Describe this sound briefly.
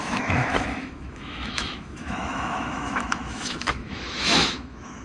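Paper instruction sheets and a clear plastic sleeve handled: quiet, scattered crinkling and crackling as the papers are slid out, turned over and unfolded.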